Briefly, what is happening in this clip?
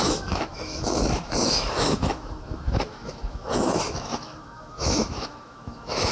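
A person slurping rice noodles from a bowl of beef noodle soup: several quick, hissing slurps in irregular bursts, with quieter chewing between them.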